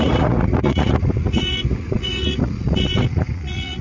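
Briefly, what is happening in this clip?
JCB backhoe loader reversing.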